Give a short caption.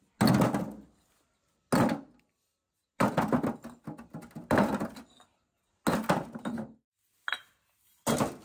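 About a dozen loud, irregular thuds and clatters of hard objects being knocked or set down, like pots and utensils being handled.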